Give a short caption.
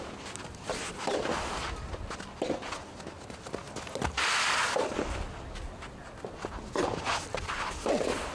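Soft tennis rally.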